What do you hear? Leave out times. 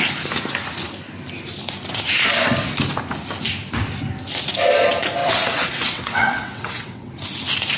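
Sheets of drawing paper rustling as a hand turns the pages of a stack one after another, in several separate bursts.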